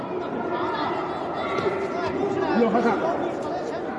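Crowd chatter in a large hall: many voices talking and calling out over one another at once.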